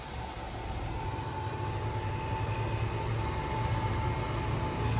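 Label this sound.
tractor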